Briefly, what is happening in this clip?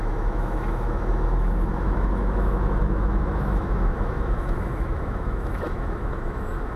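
Steady engine and road noise of a car driving in city traffic, heard from inside the car's cabin.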